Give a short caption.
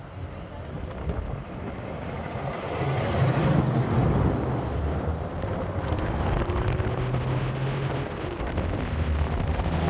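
Wind and road noise of a vehicle travelling at highway speed, with oversize trucks coming the other way.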